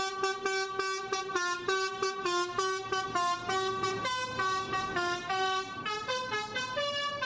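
Basuri multi-tone bus horn on an intercity bus playing a quick tune of short notes, about three to four a second, stepping up and down in pitch.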